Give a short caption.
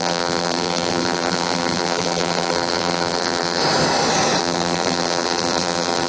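Two strokes of a hand file on steel rods clamped in a vise.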